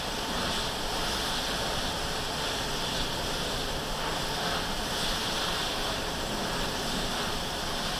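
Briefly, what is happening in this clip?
Steady road noise inside a vehicle driving on a wet highway in rain: tyres hissing on the soaked pavement.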